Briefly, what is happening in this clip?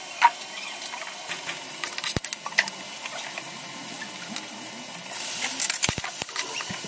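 Metal spatula scraping and tapping against a steel wok while stirring chopped garlic and onions, in quick, irregular clicks.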